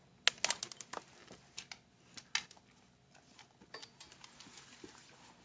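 A quick run of sharp clicks about half a second in, then two more single clicks and faint scattered ticks and taps, the sounds of clicker training as a dog works at a wall-mounted doorbell button.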